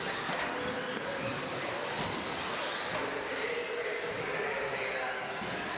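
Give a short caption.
Several 1/10-scale electric 2WD short-course RC trucks racing together, their motors whining and sliding up and down in pitch with the throttle over a steady rush of tyre and drivetrain noise.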